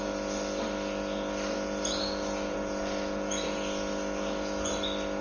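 Domestic canaries giving a few short, high chirps, spaced a second or so apart, starting about two seconds in, over a steady hum.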